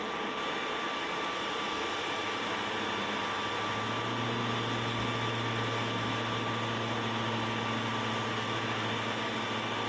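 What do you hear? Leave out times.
Aircraft turbine engine running steadily: a loud, even rushing noise with a high, constant whine.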